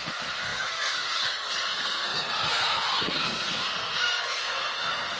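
Black-tailed gull colony: many gulls calling at once, a dense chorus of overlapping calls that never pauses.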